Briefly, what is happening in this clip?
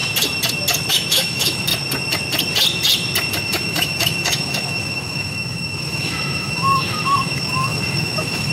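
Insects drone steadily in high, even tones.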